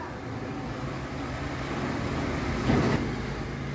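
Background road vehicle noise swelling to a peak about three seconds in and then easing off, over a steady low hum.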